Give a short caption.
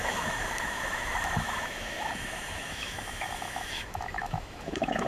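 Scuba diver breathing through a regulator underwater: three long stretches of bubbling exhalation, with quieter hissing inhalations between them.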